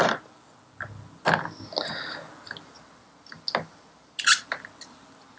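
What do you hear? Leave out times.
Handling sounds as a small steel part is dipped into a plastic tub of blackening solution: a handful of sharp knocks and scrapes of metal and gloved fingers against the plastic tub.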